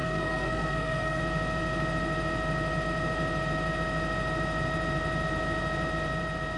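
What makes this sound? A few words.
hum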